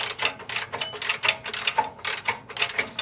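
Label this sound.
ratchet wrench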